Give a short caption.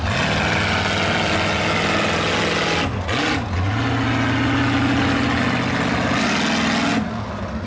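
Lifted mud-bog trucks' engines revving hard as they drive through a deep mud pit.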